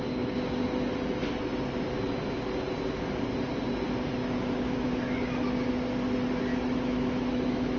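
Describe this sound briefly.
Three-phase motor driven by a 22 kW variable frequency drive, running with a steady loud hum and a thin high whine.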